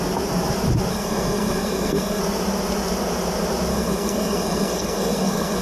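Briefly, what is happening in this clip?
Honeybees in an opened wooden hive humming steadily.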